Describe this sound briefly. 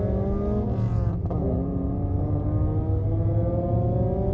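Car engine accelerating hard through the gears.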